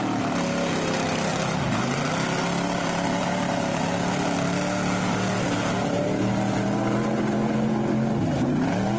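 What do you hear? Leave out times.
Tractor-tire mud truck's engine revving hard while it pushes through a deep mud pit.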